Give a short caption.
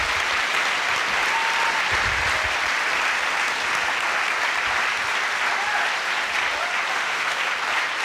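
A large audience applauding.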